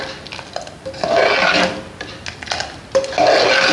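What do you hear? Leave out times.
Metal spoon stirring thick chicken and egg-white soup in an aluminium pressure-cooker pot: four bouts of swishing, scraping strokes with a few light clicks of metal on metal.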